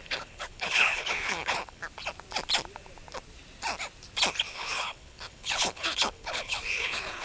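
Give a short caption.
White stork chicks giving faint, repeated mewing begging calls, with short chirps throughout.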